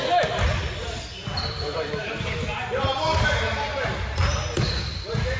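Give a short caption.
Basketball bouncing on a gym floor, with repeated sharp knocks that echo around the large hall, and players' voices in between.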